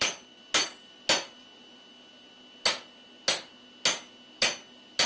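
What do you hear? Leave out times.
Hand hammer striking a punch and drift driven into a hot railroad spike, punching the axe's eye.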